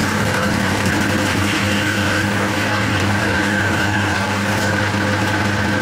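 Homemade metal lathe running steadily under power while its tool cuts a steel part: an even motor and drive hum made of several held tones that does not change.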